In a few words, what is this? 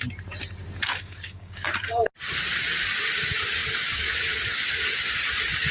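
water noise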